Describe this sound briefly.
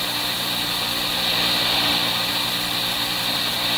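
Steady electrical hum and hiss of an old police dispatch tape recording, with no clear voice on the channel.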